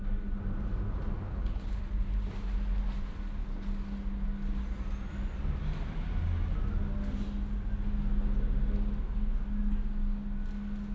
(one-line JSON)
{"title": "lech, arlberg, mountain gondola", "date": "2011-06-08 09:50:00", "description": "The Lech-Oberlech mountain Gongola ground station recorded in the early afternoon in winter time. The sound of the engine taht moves the steel rope, som passengers entering the hall passing the cashier, A Gondola arriving.\ninternational sound scapes - topographic field recordings and social ambiences", "latitude": "47.21", "longitude": "10.14", "altitude": "1441", "timezone": "Europe/Vienna"}